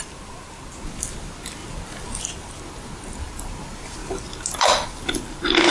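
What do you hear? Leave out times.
Wooden spoon scooping rice, vegetables and curried cauliflower from a ceramic bowl: soft crunches and scrapes in a few short bursts.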